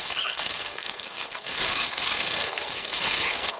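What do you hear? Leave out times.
Chickens clucking and calling in short bursts. Under them, a plastic crate is being washed.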